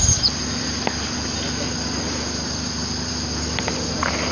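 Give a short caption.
Steady, high-pitched drone of insects.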